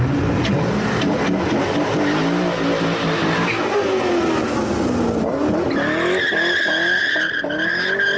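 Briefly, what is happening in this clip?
Nissan GT-R revving in quick repeated blips, its exhaust crackling and popping.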